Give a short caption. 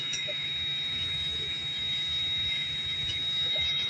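Santa Fe 2926, a 4-8-4 steam locomotive, standing with a steady high-pitched whine over a hiss and a low rumble.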